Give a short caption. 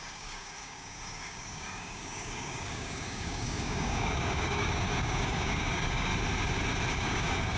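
F/A-18 jet engines running on a carrier flight deck.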